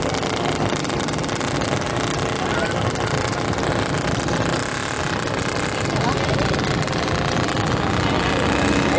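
Steady engine-like running from radio-controlled model fishing boats under way on the water, with people's voices faintly in the background.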